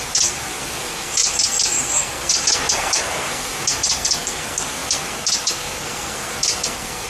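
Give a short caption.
A small bird calling from the hillside.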